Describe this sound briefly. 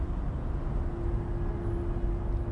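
Street traffic noise: a steady rumble of cars and buses passing on a busy road, with a few short clicks.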